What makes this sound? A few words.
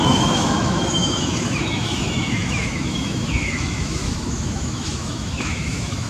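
animal call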